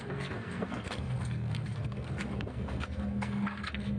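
A vehicle engine running steadily with a low hum, with scattered clicks and knocks over it.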